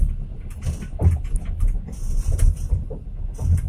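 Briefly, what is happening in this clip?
Passenger train running along the rails, heard from inside the carriage: a steady low rumble with irregular knocks and rattles.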